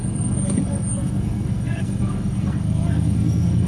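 Pickup truck engine running steadily at low speed as the truck drives slowly round in a circle.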